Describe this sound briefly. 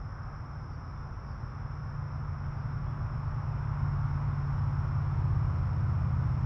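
Steady chirring of insects in the background, one constant high tone over a softer hiss.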